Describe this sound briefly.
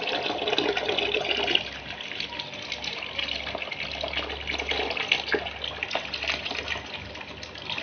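Stream of water pouring and splashing into a plastic basin, with sharper splashes where a live snakehead thrashes in the water.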